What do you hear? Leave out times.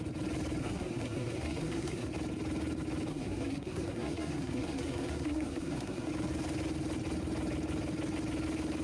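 Outrigger fishing boat's engine running steadily at constant speed, a loud even drone that holds one pitch throughout.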